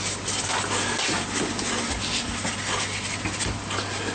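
A cardboard picture mount being slid and set in place over a watercolour painting: several short scrapes and rustles of card with light knocks, the loudest just over a second in, over a steady low hum.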